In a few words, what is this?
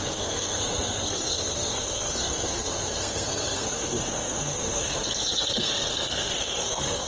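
fish splashing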